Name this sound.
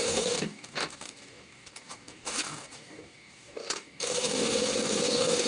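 sewing machine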